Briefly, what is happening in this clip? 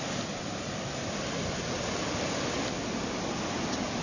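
Creek in flood: muddy floodwater rushing over rapids in a loud, steady rush of white water.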